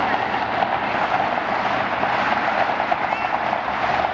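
Jet engines of a taxiing Singapore Airlines Boeing 777, a steady rushing noise at taxi power.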